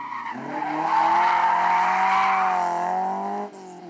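Historic rally car's engine revving hard as the car powers out of a loose-surface bend, the pitch climbing and then held high, with a sharp drop near the end like a gear change before it pulls on more quietly. A hiss of tyres on gravel runs with it.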